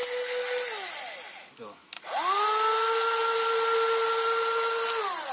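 Electric track drive motor of a WLtoys 16800 RC excavator whining as it drives one track to turn the machine. The steady whine winds down about half a second in. After a click it winds up again, runs steadily for about three seconds, and winds down near the end.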